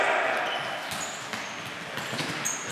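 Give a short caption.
Indoor futsal play on a wooden court: the ball being kicked and bouncing, and players' shoes squeaking on the parquet, with voices shouting in the echoing hall.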